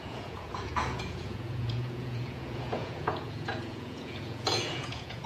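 Spoons and chopsticks clinking against ceramic rice bowls while eating: a few scattered light clinks, the loudest near the end, over a low steady hum.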